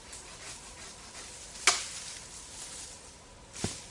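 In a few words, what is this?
branch handling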